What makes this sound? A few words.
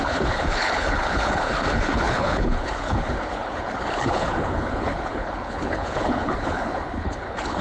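river rapids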